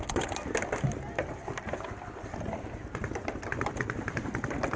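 Paintball fire: a quick run of four sharp, loud cracks right at the start, one more about one and a half seconds in, then a patter of fainter cracks and ticks.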